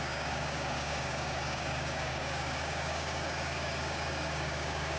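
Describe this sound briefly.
Heavy diesel engine of earthmoving machinery running steadily and loudly, with a dense mechanical clatter over a low engine hum.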